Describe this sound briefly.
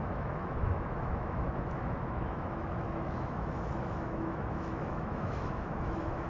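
Steady, rushing wind noise on the microphone, gusting slightly up and down.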